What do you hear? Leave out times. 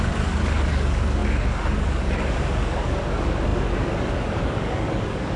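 City street ambience.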